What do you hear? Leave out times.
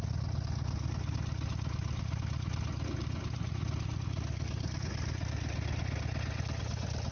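Buell Ulysses XB12X's 1203 cc air-cooled V-twin idling steadily through its aftermarket exhaust.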